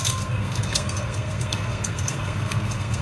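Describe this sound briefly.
A wooden spatula stirring and scraping a bubbling golden mixture in an aluminium pot on the stove. Scattered sharp clicks and crackles sound over a steady low hum.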